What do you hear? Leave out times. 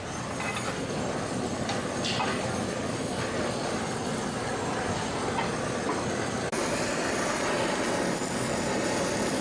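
Emperor crab meat searing on a hot griddle: loud, steady sizzling and hissing.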